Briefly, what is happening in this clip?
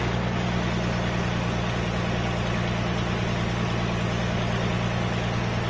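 Diesel engine of a 2004 Sterling quad-axle dump truck running while the hydraulic hoist raises the dump body.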